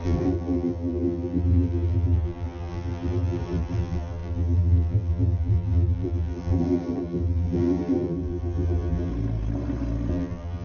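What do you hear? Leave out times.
Supercharged V8 of a Terminator Mustang SVT Cobra running at low speed as the car is driven slowly into a driveway: a steady low rumble with a few brief throttle blips.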